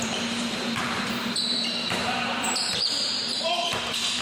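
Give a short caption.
Indoor pickup basketball: a basketball bouncing on the court floor again and again, with players' voices echoing in a large gym hall and a steady low hum underneath.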